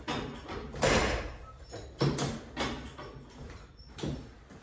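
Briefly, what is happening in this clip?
Chiropractic drop table sections dropping under hand thrusts on the patient's back: a run of sharp mechanical clacks.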